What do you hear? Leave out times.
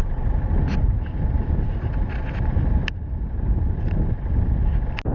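Wind buffeting a camera microphone as a loud, uneven low rumble.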